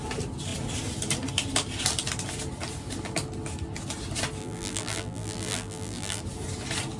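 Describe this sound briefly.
Paper banknotes being counted by hand: faint rustling.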